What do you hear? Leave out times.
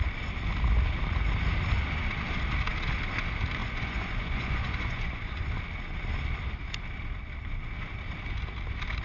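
Land sailer under way on a dry lake bed: its wheels rolling over the hard ground and wind on the microphone make a steady noise.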